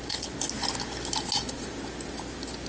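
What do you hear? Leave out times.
Sharp clicks and taps of hard plastic as a hollow action-figure torso piece is handled and a small part is worked into it.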